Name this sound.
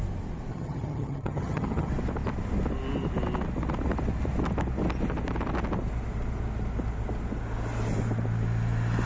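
car engine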